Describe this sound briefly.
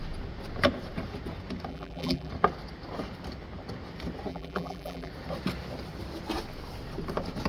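Scattered clicks and knocks of car parts being handled and fitted by hand during reassembly.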